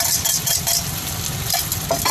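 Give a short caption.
An egg omelette being made on a flat iron griddle: sharp metal clinks and taps of a spoon and spatula against a steel bowl and the griddle, with light sizzling. Under it runs a steady low rumble.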